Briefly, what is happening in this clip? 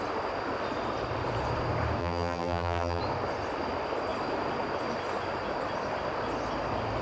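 Stream water running steadily, with a thin, steady high-pitched tone over it.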